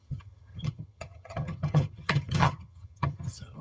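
Hard plastic knocking and clattering as a Maytag dishwasher's lower filter housing is set onto the sump and shifted into alignment. A quick run of knocks comes thickest between about one and three seconds in.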